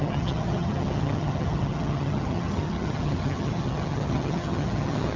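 Wind buffeting a phone microphone: a steady, fluttering low rumble with faint hiss above it.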